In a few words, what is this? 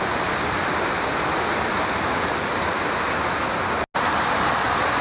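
waterfall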